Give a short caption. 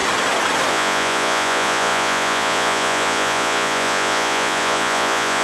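Heavy rain over a wide river: a steady, even rushing hiss, with a low boat-engine rumble underneath.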